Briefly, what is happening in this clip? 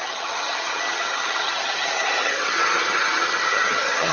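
Handheld hair dryer running on high with the cool setting: a steady rush of air with a thin, high whine.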